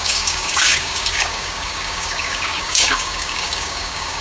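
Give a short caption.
Bathroom sink tap running steadily, with a dozen or so short sharp splashes and clicks scattered through as soap lather is rinsed off after a shave.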